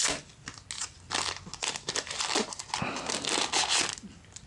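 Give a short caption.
Clear plastic shrink-wrap being cut and torn off a small cardboard earphone box, crinkling and tearing in irregular bursts.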